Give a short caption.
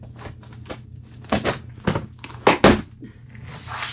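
Cardboard shipping box being opened by hand: packing tape tearing and cardboard flaps scraping and rustling.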